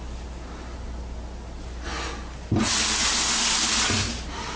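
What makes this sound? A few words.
water tap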